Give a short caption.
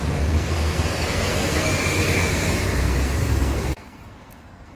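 A road vehicle's engine and road noise.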